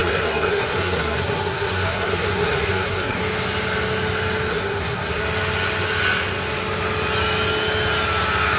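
Multiplex FunCub RC plane's brushless electric motor and propeller running steadily in flight. A higher whine rises and then falls in pitch over the last few seconds as the plane passes close.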